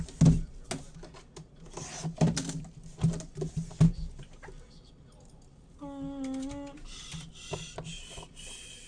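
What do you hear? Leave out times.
Sharp clicks and knocks of a box cutter and gloved hands working at the seam of a metal briefcase-style card box.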